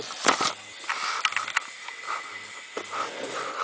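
Handling noise from a camera being moved by hand and propped in place: a few sharp clicks and knocks in the first two seconds, then scattered rustling, over a faint steady high whine.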